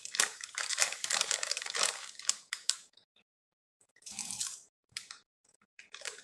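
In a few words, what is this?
chips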